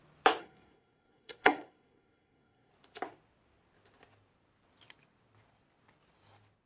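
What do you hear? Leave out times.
Fireman's axe chopping sausage and apple on a wooden cutting board: a series of sharp chops as the blade cuts through and strikes the board.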